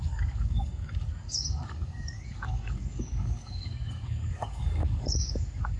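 A long-tailed macaque eating soft fruit close to the microphone: a run of wet smacking clicks from its chewing and biting, thickest in the second half, over a steady low rumble. A couple of short, high bird chirps come in around one and a half and four and a half seconds in.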